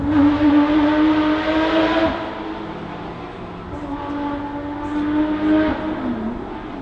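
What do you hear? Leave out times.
Porsche 997 GT3 rally car's flat-six engine approaching and passing, its note climbing and falling in steps through the gear changes.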